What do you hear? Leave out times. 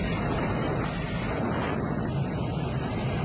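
Helicopter in flight heard from inside the cabin: a steady, loud rush of engine and rotor noise mixed with wind on the microphone.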